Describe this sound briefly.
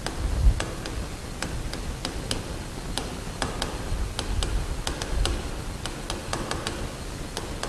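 Pen tapping on an interactive whiteboard surface during handwriting: a string of quick, irregular ticks, with a few dull low thumps.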